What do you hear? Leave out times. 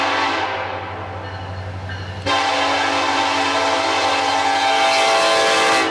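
Air horn of an approaching EMD diesel freight locomotive sounds two blasts over the low rumble of its engines.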